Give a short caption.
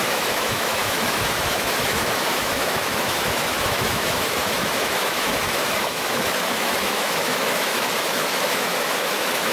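A shallow, rocky river rushing over rapids: a steady, loud roar of white water tumbling over rocks.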